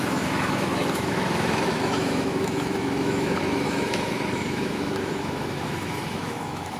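Steady low hum of a distant motor vehicle engine, slowly fading toward the end, with a few faint clicks.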